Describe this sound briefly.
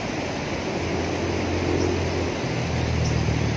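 Steady rush of fast-flowing water through a sluice gate.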